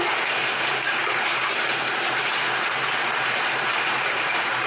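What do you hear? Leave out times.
Shrimp sizzling and crackling in a hot nonstick frying pan on a gas burner, with a steady frying hiss.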